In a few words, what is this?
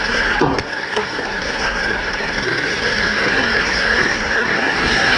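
reciprocating saw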